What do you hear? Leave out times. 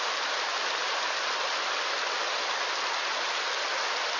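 A small waterfall splashing into a shallow rock pool: a steady, even hiss of falling water that does not change.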